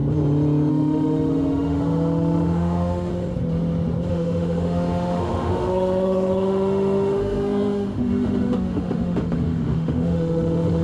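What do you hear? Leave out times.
Hillman Avenger four-cylinder race engine pulling hard.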